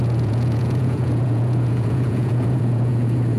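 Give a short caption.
Turboprop airliner at takeoff power heard from inside the cabin beside the engine: a loud, steady low propeller hum over rushing engine and air noise, through the takeoff roll and climb-out.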